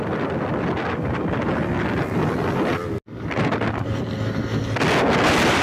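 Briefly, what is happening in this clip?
Wind buffeting the microphone on a moving motorcycle, with the engine running steadily underneath.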